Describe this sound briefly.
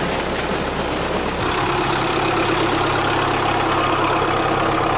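Belarus 510 tractor's diesel engine running steadily under load, driving a large delivery pump, with water rushing from the pump's outlet pipe.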